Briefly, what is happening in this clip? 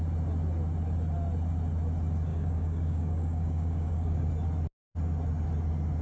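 Turboprop engines and propellers of a DHC-6 Twin Otter seaplane droning steadily, heard from inside the cabin.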